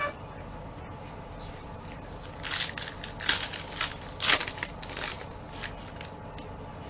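Foil wrapper of a basketball trading-card pack being torn open and crinkled by gloved hands as the cards are pulled out. A flurry of crinkling and tearing starts about two and a half seconds in and lasts about three seconds.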